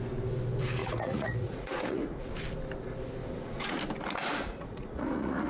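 Kitchen clicks and clunks as a cabinet door is opened and a Keurig single-serve coffee brewer's lid is lifted and shut over a pod. About five seconds in, the brewer starts with a steady mechanical hum as it begins to brew.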